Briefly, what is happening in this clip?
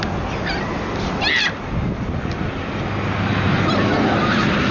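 Bombardier Dash 8 Q400 turboprop airliner on final approach.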